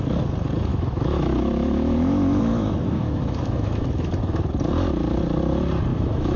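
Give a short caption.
Honda CRF450 dirt bike's single-cylinder four-stroke engine under race throttle, its revs rising and falling over and over as the rider opens and closes the throttle and shifts.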